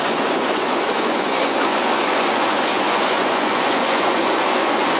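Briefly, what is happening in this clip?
Steady rush of wind and water washing past a moving harbour cruise boat.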